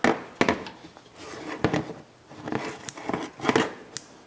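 Socket and ratchet working the 15 mm bolt of a serpentine belt tensioner: a run of separate, irregularly spaced metal clicks and clinks as the bolt is loosened.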